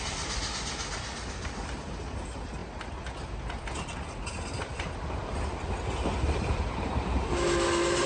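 Low, steady rumble of a narrow-gauge steam train. About seven seconds in, the steam whistle of K-28 locomotive #473 starts to blow, a steady multi-toned whistle that quickly grows loud.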